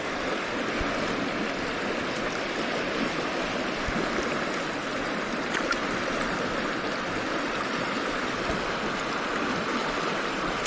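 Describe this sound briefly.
A shallow, rocky river running: a steady rush of flowing water, with a few brief knocks or splashes standing out now and then.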